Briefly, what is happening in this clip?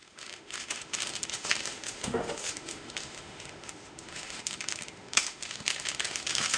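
Thin plastic bag crinkling while it is handled, a small bag of metal mounting screws turned over in the fingers.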